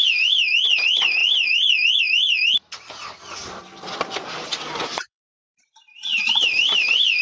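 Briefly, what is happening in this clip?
Car alarm siren going off.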